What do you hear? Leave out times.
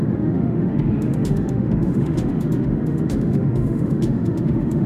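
Steady, even cabin noise of a jet airliner in cruise, heard from inside the passenger cabin at a window seat: a deep, constant rush of engines and airflow.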